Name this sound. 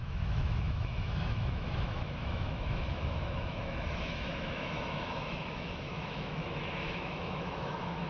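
jet engine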